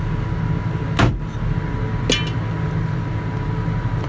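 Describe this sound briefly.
Meat cleaver chopping a whole raw chicken on a wooden cutting board.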